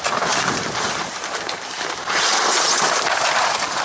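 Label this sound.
flapping fabric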